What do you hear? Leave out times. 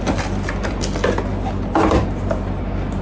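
Small clicks and rustles from handling a cardboard toy box and a plush doll.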